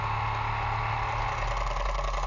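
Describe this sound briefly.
2002 Ducati ST4s's V-twin engine running while the motorcycle is ridden, its note shifting up and down several times as the revs change.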